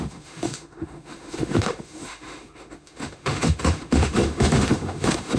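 Dry shredded newspaper packing rustling and crackling as gloved hands dig through it in an old fibreboard box, in scattered crisp crackles, with a quieter pause about two seconds in and denser crackling toward the end.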